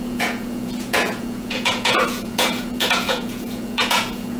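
A spoon knocking and scraping against a blender jar as thick blended sauce is tapped out into a glass bowl: a run of sharp, irregular clicks and knocks.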